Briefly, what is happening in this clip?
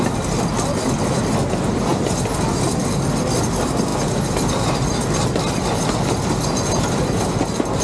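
Ride-on miniature train running along its track: a steady, continuous rumble of wheels on rail.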